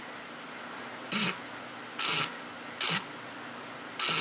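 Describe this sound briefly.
Camera lens focusing motor whirring in five short bursts, picked up by the camera's own microphone over a faint steady hiss.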